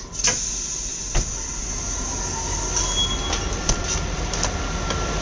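Train noise inside a Benelux intercity carriage's vestibule: a steady hiss with a few sharp knocks and clunks, the loudest about a second in, as the exit door is opened and the carriage steps are used to get off.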